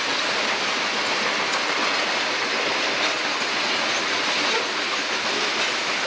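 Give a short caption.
A long string of CSX coal hopper cars rolling past: a steady, unbroken rush of steel wheels on the rail.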